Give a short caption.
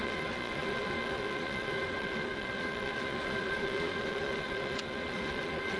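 Silja Symphony cruise ferry passing close by, its machinery giving a steady drone with several steady whining tones over it.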